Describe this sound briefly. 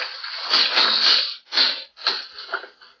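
Baseball bats smashing into a car: a run of sharp bangs and crashes, some single and some in quick clusters, with short gaps between.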